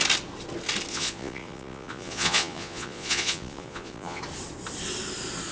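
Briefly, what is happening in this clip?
Knife shredding a bunch of callaloo leaves held in the hand over a steel bowl: irregular crisp cuts and leaf rustling.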